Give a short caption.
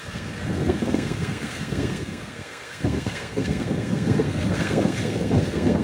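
Wind buffeting the microphone over open sea, a loud low rumble with water washing around the boat's hull.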